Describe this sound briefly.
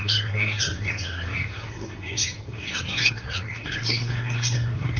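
Cockatiels in a nest box chirping rapidly and continuously in short, high notes.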